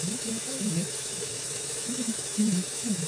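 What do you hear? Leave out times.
Bathroom sink tap running steadily while a face is washed at the basin.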